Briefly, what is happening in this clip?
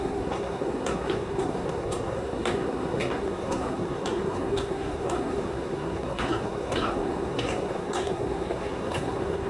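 Chewing gum smacked with the mouth open: irregular sharp clicks and smacks, a few at a time with gaps between, over a steady low hum.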